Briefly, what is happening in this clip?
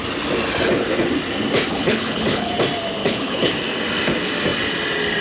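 A Tokyu デヤ electric inspection train passing close by: loud wheel noise with rapid clacking over the rail joints.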